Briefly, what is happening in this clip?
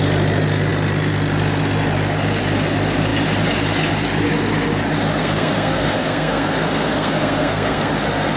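Mahindra 475 tractor's diesel engine running steadily under load, driving a Kamdhenu threshing machine whose drum whirs as crop stalks are fed in.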